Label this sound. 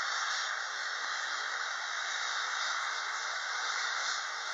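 jet engine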